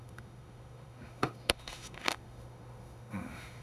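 A bearing's rubber seal being pressed back into place by hand, snapping in with three sharp clicks within about a second in the middle, the second the loudest. A steady low hum runs underneath.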